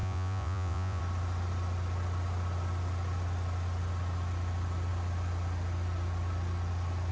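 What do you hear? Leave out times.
Loud, steady cockpit drone of a 1951 Cessna 170A in cruise: its six-cylinder Continental engine and propeller run at constant power, with a strong low hum under the engine and wind noise, heard inside the cabin.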